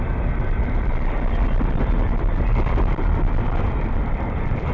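Double-stack container train's well cars rolling past close by: a loud, steady rumble of steel wheels on rail.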